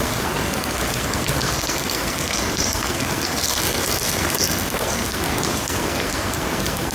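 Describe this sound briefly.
Rice-paper spring rolls frying in oil in a pan.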